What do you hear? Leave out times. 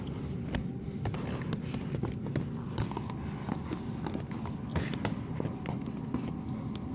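Irregular clicks and taps from a puppy's plastic cone collar and a hard chew bone knocking together as the puppy gnaws at the bone, some taps sharper and louder than others, over a steady low rumble.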